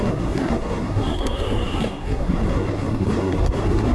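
Riding a Bajaj Pulsar 125 at highway speed: wind rushing over the microphone with the bike's single-cylinder engine and road noise under it. A faint high tone, slightly falling, sounds for about a second about a second in.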